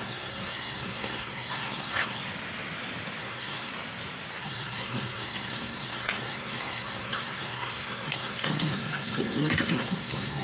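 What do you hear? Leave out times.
Steady high-pitched drone of chirring insects.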